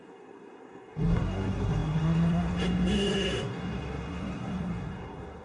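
A car engine running steadily, starting suddenly about half a second in and dying away about four and a half seconds in, with one short car-horn toot in the middle.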